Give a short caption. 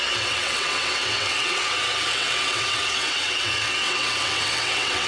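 iRobot Roomba 530 robot vacuum running its cleaning cycle: the steady whir of its vacuum motor and spinning brushes.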